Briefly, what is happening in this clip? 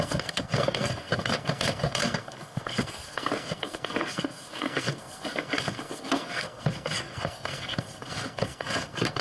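Push cable of a sewer inspection camera being fed by hand down a drain pipe: a continuous run of rapid, irregular clicks, knocks and scraping.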